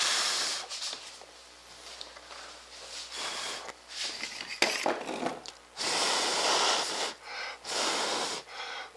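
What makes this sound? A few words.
air puffs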